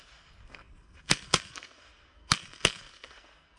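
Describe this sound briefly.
Gunfire from a shooter running a timed practical-shooting stage: a long string of sharp shots, often in quick pairs, with short pauses as he moves between shooting positions.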